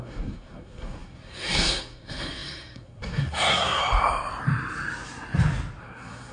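A person coming back to the microphone and settling in: clothing rustling close up, with three dull thumps in the middle and a single sharp click near the end.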